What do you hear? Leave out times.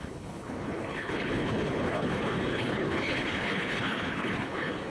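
Wind rushing over a camera microphone on a paraglider in flight.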